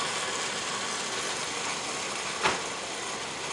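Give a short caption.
Gas pump beeping five short times at one pitch.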